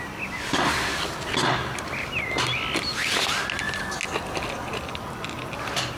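Several cats eating from a small plastic food tub, with short bursts of wet chewing and lapping. A few faint high chirps are also heard.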